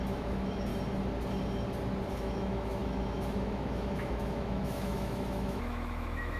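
PATCO railcar's door-closing warning beeping, a little faster than once a second, over the steady hum of the train, while its sliding doors shut; the beeps stop about four and a half seconds in. Near the end a different, steady beeping tone starts.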